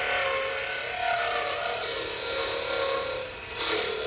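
Skew chisel cutting a spinning Tzalam wood blank on a wood lathe: a steady scraping hiss of the cut over the lathe's running hum. The cutting eases briefly about three and a half seconds in.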